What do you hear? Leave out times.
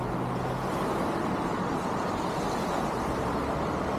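Steady downtown street traffic noise: a continuous rumble of passing and idling cars and buses.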